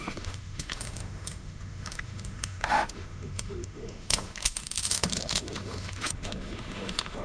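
Metal climbing and rigging hardware (carabiners and chain) clinking and jingling in many short, sharp clicks as it is handled against the tree trunk.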